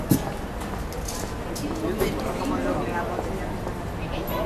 Mercat de Galvany
Sound enviroment of a food market
Barcelona, Spain, 13 January 2011, 13:27